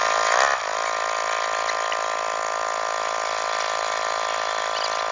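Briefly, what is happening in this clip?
An engine running steadily.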